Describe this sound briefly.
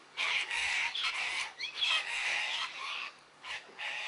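A flock of sulphur-crested cockatoos screeching, several birds at once, squabbling as they feed.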